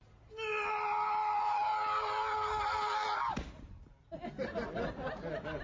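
Domestic cat's drawn-out warning yowl at a monitor lizard: one long cry held on a steady pitch for about three seconds that breaks off with a sudden drop. It then goes on in a wavering, broken cry near the end.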